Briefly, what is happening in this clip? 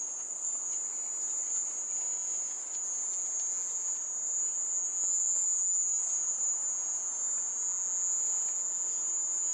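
Cricket trilling in one steady, high-pitched buzz without a break; the uploader identifies the loud buzzing insect as a mole cricket.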